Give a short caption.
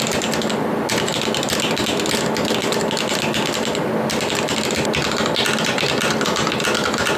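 Fast typing on a Corne split mechanical keyboard in a 3D-printed case, fitted with Gateron MX Yellow Pro linear switches and DSA blank keycaps: a steady stream of key clacks.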